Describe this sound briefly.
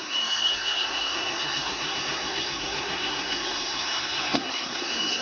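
Ridgid cordless drill running with a steady high whine while boring holes through a fabric tool bag.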